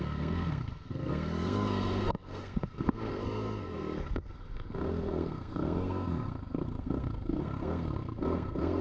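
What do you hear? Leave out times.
Avantis 250 enduro motorcycle engine revving up and down over and over as the bike is ridden through mud and rough forest ground, heard close up from the handlebars, with some clatter from the bike.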